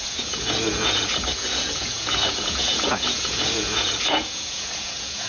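Electric hand dryer blowing with a steady hiss and hum, cutting off at the end, with a couple of sharp clicks over it about three and four seconds in.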